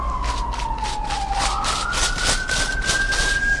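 Emergency vehicle siren in a slow wail: one sweep that falls in pitch over the first couple of seconds, then rises again toward the end.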